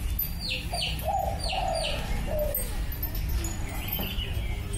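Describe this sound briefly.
Small birds chirping, in quick pairs and threes of short falling chirps.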